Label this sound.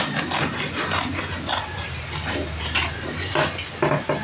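scissors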